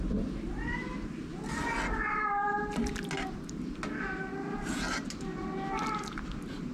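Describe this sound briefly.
A cat meowing again and again, a series of short calls that rise and fall in pitch.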